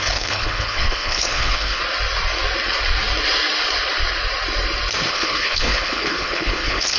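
Curry leaves and torn pandan leaf pieces dropped onto raw crab pieces in a clay pot: faint, scattered soft rustles and light clicks, about half a dozen.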